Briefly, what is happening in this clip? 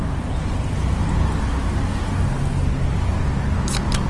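Steady low rumble of motor traffic.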